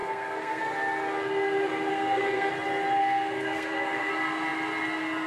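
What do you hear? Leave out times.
Amplified strings of a stripped grand-piano frame, worked by hand to make layered, sustained drone tones that shift slowly.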